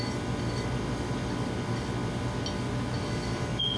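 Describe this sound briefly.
Steady low electrical or mechanical hum.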